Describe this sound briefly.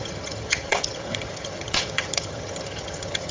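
Wood fire of split logs in a fireplace crackling, with irregular sharp pops.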